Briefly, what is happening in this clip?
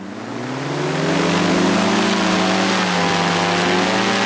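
Tandem paramotor trike's engine and caged propeller idling steadily.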